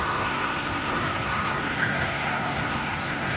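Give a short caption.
Firman H07552 dual-fuel generator's single-cylinder engine running steadily on propane.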